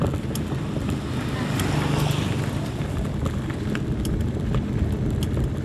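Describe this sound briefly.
Steady low rumble of wind buffeting a phone microphone, mixed with tyre noise from a mountain bike rolling over rough, patched asphalt, with scattered knocks and rattles from bumps in the road.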